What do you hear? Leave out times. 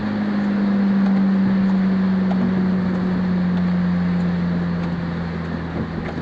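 Car engine running while driving on a wet road, with the hiss of tyres and rain as a steady background.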